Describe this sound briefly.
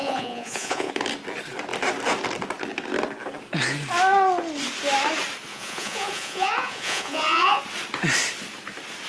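A toddler's high voice babbling and exclaiming, with bursts of wrapping paper crinkling and tearing.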